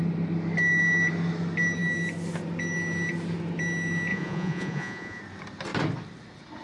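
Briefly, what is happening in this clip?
Microwave oven running with a steady low hum.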